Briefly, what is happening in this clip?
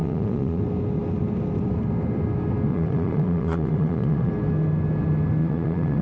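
Airbus A320 cabin noise on approach to landing, heard from a window seat over the wing: a steady rush of jet engines and airflow with a steady hum.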